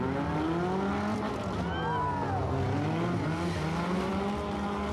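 Several demolition derby cars' engines revving hard at once, their pitches rising and falling as the cars shove against each other, with a brief high squeal about two seconds in.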